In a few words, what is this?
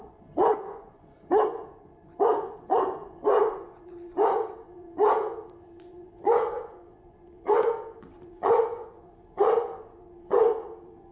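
dog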